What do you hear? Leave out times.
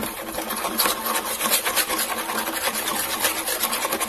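Wire whisk beating egg yolks, sugar and vegetable oil in a plastic bowl: rapid, steady scraping and swishing strokes.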